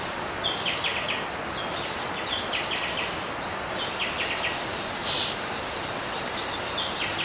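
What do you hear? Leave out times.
Outdoor ambience: an insect trilling steadily on one high pitch.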